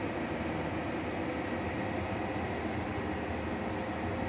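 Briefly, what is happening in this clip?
BOBST printing press running: a loud, steady mechanical drone with a few faint steady tones through it.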